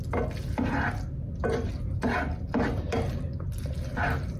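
A spoon stirring cooked macaroni and cheese in a metal pot: a series of short scraping strokes, about two a second.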